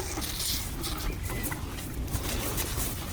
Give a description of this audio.
In the all-animals-eating collection, this time is the horses turn. We are here in a pleasant landscape. Horses are slowly eating grass. I come with sweet young green grass and I give it to them. A studhorse is particularly agressive, he chases the others. Regularly, this studhorse sniffs me, and looks me as an intruder. At the end, he fights another horse.